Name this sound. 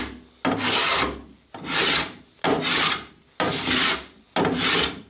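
wood scraping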